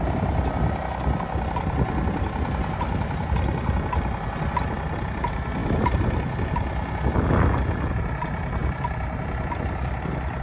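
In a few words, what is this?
tractor engine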